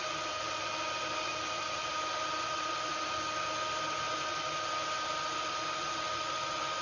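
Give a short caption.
A few clicks and knocks of handling.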